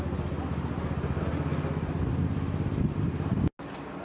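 A motor vehicle engine running at a steady idle, a low even hum. It breaks off abruptly near the end, at an edit.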